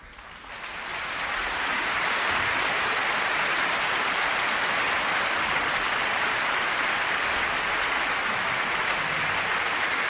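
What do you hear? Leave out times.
Concert hall audience applauding, welcoming the conductor onto the podium before the performance.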